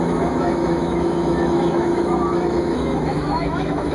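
Crown Supercoach Series 2 bus's diesel engine running steadily under way, heard from inside the passenger cabin; its note shifts about three seconds in.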